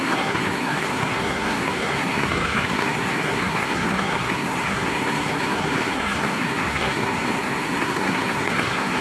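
Half a liter of water at a rolling boil in a small open camping kettle over a methanol alcohol stove: a steady bubbling.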